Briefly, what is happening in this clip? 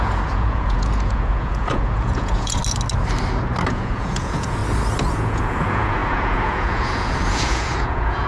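Cabin of a Mini Cooper SE electric car: a steady low rumble with three sharp clicks or knocks.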